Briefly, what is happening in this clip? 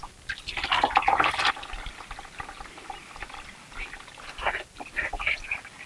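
Wet blended melon-seed pulp squelching as a hand squeezes and rubs it in a plastic sieve, the milky liquid trickling and dripping through into the basin below. Soft, irregular wet squishes and splashes.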